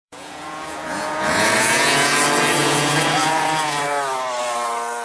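A racing engine revving: it cuts in suddenly, climbs in pitch about one and a half seconds in, holds at high revs, then eases off and begins to fade near the end.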